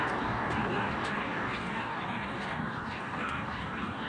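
Open-air sound of a youth soccer game: a steady rushing noise with faint, distant shouts and calls from the players, and a few light ticks.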